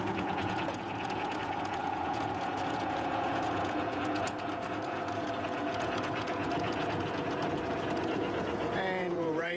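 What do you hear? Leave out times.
Electric PTO motor of a converted David Brown 880 tractor starting a 1.5 m slasher mower. There are three knocks as the drive takes up.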